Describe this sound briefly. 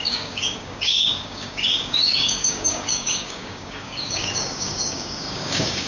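A flock of canaries in a wire cage calling with many short chirps and tweets, overlapping one another, with a few brief wing flutters and taps against the cage.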